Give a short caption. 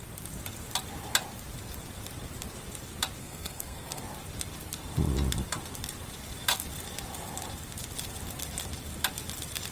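Frozen nori-wrapped chicken karaage patties sizzling faintly on an electric hot plate while they are turned to grill the other side.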